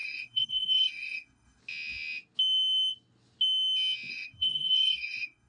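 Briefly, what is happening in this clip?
A Gentex Commander 3 fire alarm horn and a First Alert smoke alarm sounding together, each in repeating groups of three beeps: the horn a buzzy beep.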